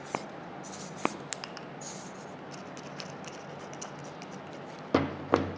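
Hands at work with craft materials: light clicks and rustles as a plastic glue bottle is squeezed over a small foam-wrapped paper tube. This is followed by two knocks about five seconds in as the bottle is set down on the wooden table.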